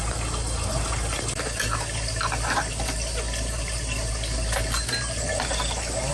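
Liquid poured from a pot into a jar packed with peeled garlic cloves, filling it. A sharp knock about one and a half seconds in, then a few light clicks and taps as plastic screw lids are fitted onto the jars.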